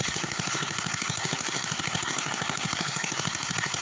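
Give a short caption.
Old hopper-cooled single-cylinder diesel engine running steadily under load, driving an irrigation water pump, with a fast, even knocking beat. Water gushes and splashes from the pump outlet.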